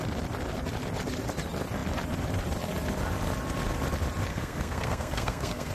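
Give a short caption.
Jet boat running at speed up a shallow river, its engine and water jet drowned in heavy wind buffeting on the microphone. Loud and steady throughout.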